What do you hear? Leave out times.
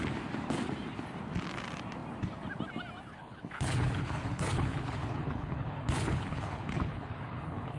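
Aerial fireworks shells bursting.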